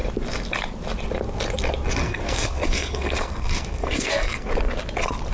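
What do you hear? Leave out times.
Close-miked eating: slurps of soup from a bowl and crisp bites and chewing of a fried cake, many small sharp crunches between longer slurping rushes.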